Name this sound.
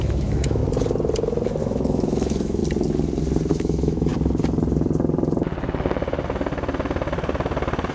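engine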